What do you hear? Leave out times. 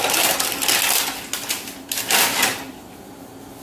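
Steel pot of water at the boil with egg noodle nests just dropped in.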